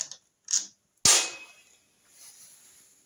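A few light metallic clicks as small parts and tools are handled at the engine's timing case, then one sharper, louder clink with a short ring about a second in, like metal set down on the steel bench.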